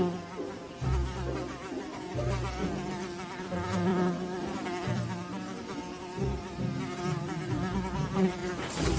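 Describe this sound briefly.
A fly buzzing around, its pitch wavering up and down, with low thumps now and then.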